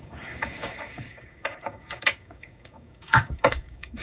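Handling noise as small classroom items are picked up and set against a chart: a soft rustle, then a few light clicks, and two sharp clicks near the end.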